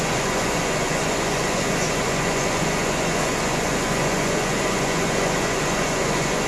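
Steady drone of a Scania double-decker bus's diesel engine idling, heard from inside the lower deck while the bus stands at a stop.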